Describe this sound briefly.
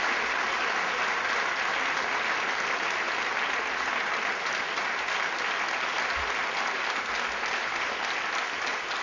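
Theatre audience applauding steadily, with the clapping gradually fading.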